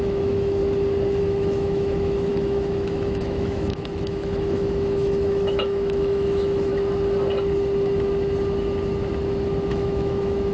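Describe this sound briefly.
Airbus A320 cabin noise over the wing during the landing rollout: a steady low rumble from the engines and airflow, with a constant mid-pitched hum.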